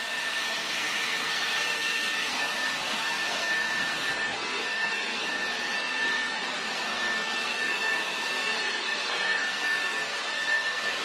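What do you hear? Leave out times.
Steady, loud rush of an electric blower motor, with a thin, even high whine over it.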